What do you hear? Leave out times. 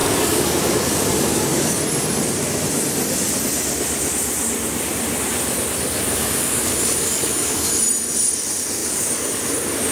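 A freight train led by two GE diesel locomotives, a C40-8W and a C44-9W, approaching and passing.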